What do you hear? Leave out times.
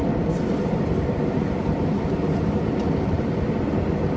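Steady cabin noise of an airliner in flight, heard from inside the cabin: a dense rumble of jet engines and rushing air with a faint steady hum.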